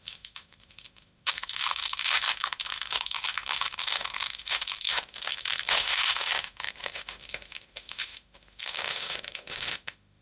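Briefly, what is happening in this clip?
Foil wrapper of a hockey trading-card pack being torn open and crinkled by hand, in three spells of crinkling with short pauses between.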